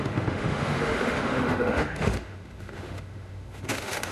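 Cardboard sneaker box lid sliding off with a scraping rustle for about two seconds, ending in a soft bump. Near the end, tissue paper inside the box starts crinkling.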